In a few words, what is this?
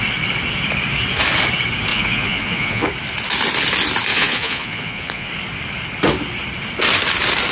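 aluminium foil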